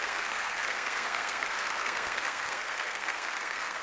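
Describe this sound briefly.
Large audience applauding.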